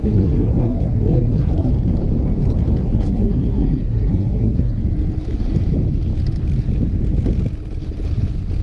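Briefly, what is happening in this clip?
Mountain bike rolling fast down a sandy dirt trail: a steady low rumble of wind on the microphone mixed with tyre and frame noise.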